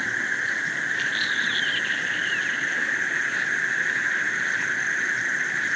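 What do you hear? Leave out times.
A steady nocturnal insect chorus: a continuous high-pitched trill.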